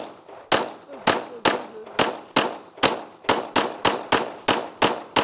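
Semi-automatic pistol fired in a rapid string of about sixteen shots, each a sharp crack with a short ringing decay. The shots start at about one every half second or more and quicken to about four a second near the end.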